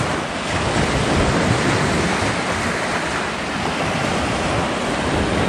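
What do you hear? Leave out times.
Small Mediterranean waves breaking and washing up a sandy shore.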